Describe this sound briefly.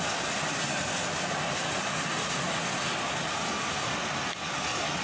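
LNER A3 Pacific steam locomotive Flying Scotsman rolling slowly into the station with its train: a steady hiss of steam over the rumble of wheels and coaches.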